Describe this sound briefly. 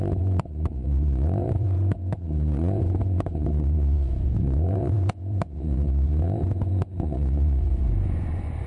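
Renault Megane RS250's 2.0-litre turbocharged four-cylinder revved repeatedly through a straight 3-inch Milltek centre section and small Powerflow rear box, with sharp pops and bangs from the exhaust as the revs fall.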